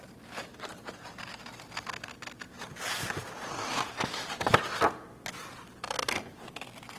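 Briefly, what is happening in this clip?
Scissors snipping through cardstock in irregular cuts, with the paper rustling as the sheet is turned between cuts.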